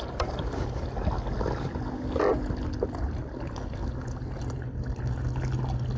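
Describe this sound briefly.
Water trickling and lapping gently at a shallow lake edge.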